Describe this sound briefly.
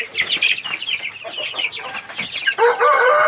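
A flock of young chickens peeping and chirping over and over.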